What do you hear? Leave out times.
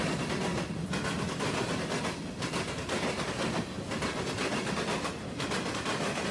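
Freight train cars (covered hoppers and tank cars) rolling past at close range: a loud, continuous rumble of steel wheels on rail, full of rapid, irregular clattering and banging.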